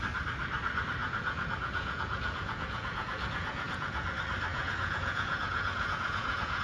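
N scale model train running on its track: a steady whirring hum of the cab forward locomotive's motor and gearing, with the light rattle of wheels on rail.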